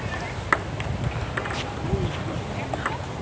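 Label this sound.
ping-pong ball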